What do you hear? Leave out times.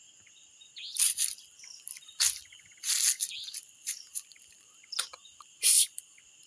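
Crickets chirring steadily in two high, even bands.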